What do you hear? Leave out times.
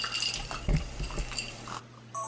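Drinks being downed from small glasses with ice: slurping and swallowing sounds.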